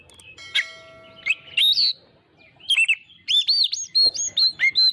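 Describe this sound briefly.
Oriental magpie-robin (kacer) singing loudly in bursts of quick, high, repeated and sliding notes, broken by short pauses.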